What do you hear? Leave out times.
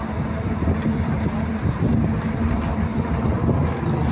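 Steady road noise and a constant engine hum, heard from inside a moving vehicle travelling along a highway.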